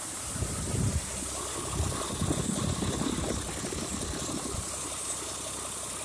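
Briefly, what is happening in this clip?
Caterpillar 3306 turbocharged 10.5-litre six-cylinder diesel engine running steadily on a test run, with a constant high whine over the engine noise.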